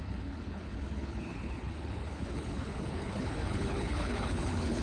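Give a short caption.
DSB IC3 (MF) diesel multiple unit running past along the platform.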